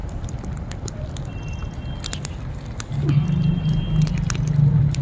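Wood fire crackling, with scattered sharp pops and ticks at irregular intervals. A low steady hum comes in about three seconds in.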